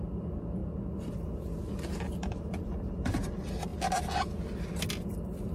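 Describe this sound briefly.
Steady low hum of a car interior.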